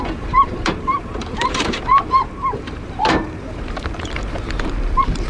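Hounds yipping and whining in short, high rising-and-falling cries, several in quick succession, as they are let out onto a mountain lion track. A sharper single sound, a bark or knock, stands out about three seconds in, over a low rumble.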